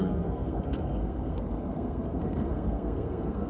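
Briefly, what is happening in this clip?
Steady low rumble of a car driving along a road, engine and tyre noise together.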